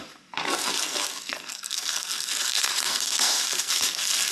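Plastic bubble-wrap packaging crinkling and crackling as it is handled and lifted out of a box, starting about half a second in.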